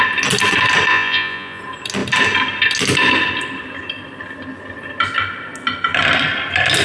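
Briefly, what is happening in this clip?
Marbles rolling and clattering down wooden marble-run tracks and spirals: rapid clicks and rattles as they hit the wood and knock against each other, coming in runs with short pauses between them.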